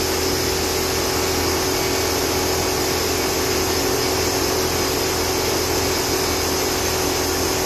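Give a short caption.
Compressed air hissing from a blow gun in several blasts, clearing chips from a milling-machine vise.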